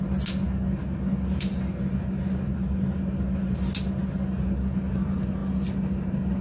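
Kitchen scissors snipping through slices of boiled pork, four sharp snips a second or two apart, over a steady low hum.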